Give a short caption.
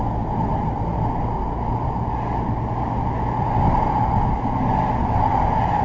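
Manchester Metrolink tram running, heard from inside the passenger cabin.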